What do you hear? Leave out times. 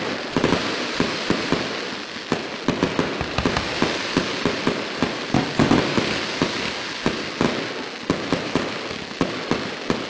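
Fireworks display: separate loud bangs of shells bursting, with hissing in between.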